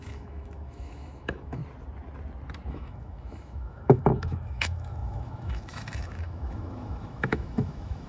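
Garlic press squeezing cloves into a bowl: scattered sharp clicks and scrapes, the loudest about three and a half and four and a half seconds in.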